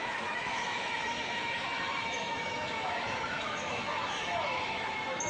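Live basketball game in a gymnasium: a steady hubbub of crowd voices, with a basketball bouncing on the hardwood floor and brief squeaks of shoes on the court.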